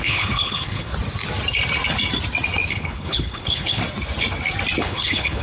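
Goats feeding on napier grass at a trough: scattered crisp crunches, tears and leaf rustles as the stalks are pulled and chewed.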